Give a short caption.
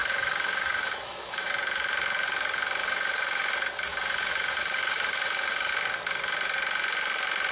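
Small benchtop belt sander running.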